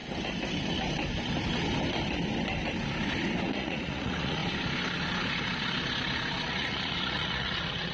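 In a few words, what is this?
train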